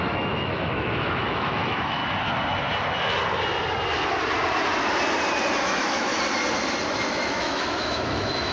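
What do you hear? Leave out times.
Boeing C-17 Globemaster III's four turbofan engines on a low flyover.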